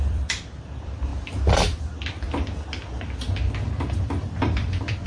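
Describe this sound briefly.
Metal clicks and clunks of a metal lathe's carriage being moved along the bed toward the chuck.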